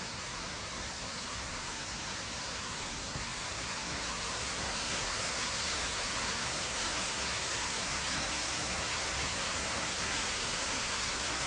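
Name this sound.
waterfall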